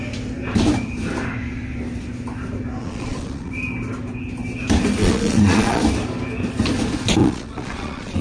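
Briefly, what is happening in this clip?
Packing tape on a cardboard box being slit and the flaps worked open by hand: scraping and rustling of tape and cardboard with a few sharp knocks.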